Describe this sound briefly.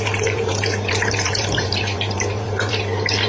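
Electric pet water fountain running: a small stream of water trickling and splashing into the bowl, over a steady low hum.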